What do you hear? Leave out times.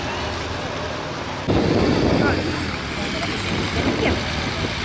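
BMW police motorcycles running at low speed as a line of escort bikes passes, with crowd chatter behind.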